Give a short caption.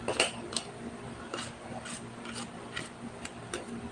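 Metal spoon scraping and clinking against a perforated stainless-steel colander while pressing boiled potato through it, in irregular strokes.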